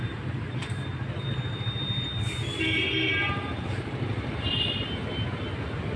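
Steady road traffic noise, with a vehicle horn tooting about two and a half seconds in and again briefly about four and a half seconds in.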